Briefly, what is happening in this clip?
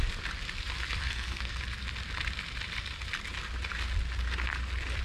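Tyres crunching and crackling over a gravel dirt road while riding along, over a steady low rumble.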